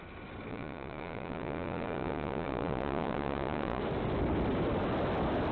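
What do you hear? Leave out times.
Loud steady rushing noise of a zipline ride: wind on the camera's microphone and the trolley running along the steel cable.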